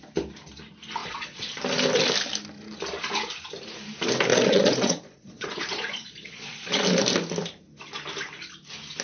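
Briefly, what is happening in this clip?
Water sloshing and splashing as a plastic tub is rinsed and emptied into a bathroom sink.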